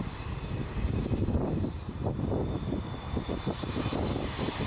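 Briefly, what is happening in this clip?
Twin-engine widebody jet airliner on final approach passing low overhead, gear down.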